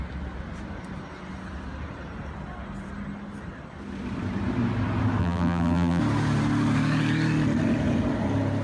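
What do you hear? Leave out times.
Lamborghini Aventador V12 passing close and pulling away.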